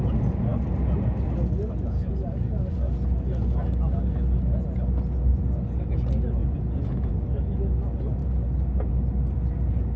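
Interior of an ICE high-speed train running at speed: a steady low rumble from the wheels and running gear, with a thin constant hum above it.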